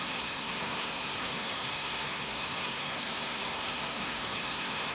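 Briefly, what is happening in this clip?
Rescue helicopter running on the ground before lift-off, its rotor turning: a steady turbine whine over the rush of the rotor, unchanging throughout.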